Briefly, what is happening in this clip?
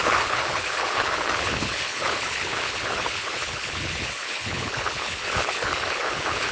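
Strong wind buffeting the microphone in gusts over the steady wash of rough, choppy sea.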